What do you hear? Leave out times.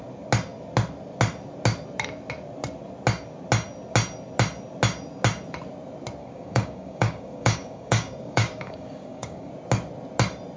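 Hand hammer striking hot Damascus steel on an anvil to draw out a knife tang.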